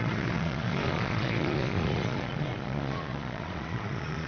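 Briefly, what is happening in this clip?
Street traffic: a steady low engine hum throughout.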